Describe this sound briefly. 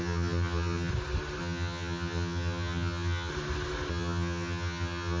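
A steady mechanical whirr: a hum with a hiss over it, with irregular low bumps and rustles from hands handling things close to the microphone.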